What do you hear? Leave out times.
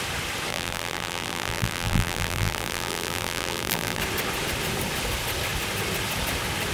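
Steady outdoor background hiss, with a few brief clusters of sharp clicks and two soft low thumps.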